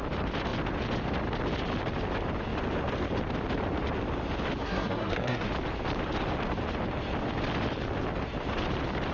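Steady wind buffeting the microphone held out of a moving passenger train's window, with the train's running noise underneath.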